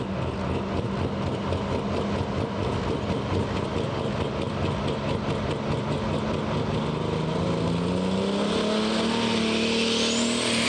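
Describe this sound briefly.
Turbocharged engine of a Super/Pro Stock pulling tractor running steadily at the line.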